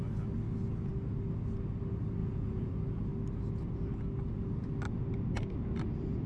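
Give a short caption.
Steady cabin noise of an Airbus A319 taxiing with its engines running: a constant drone with a low rumble and a steady hum.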